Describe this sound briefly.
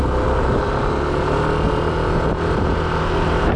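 Wind buffeting the microphone on a moving motorbike, over the bike's engine running.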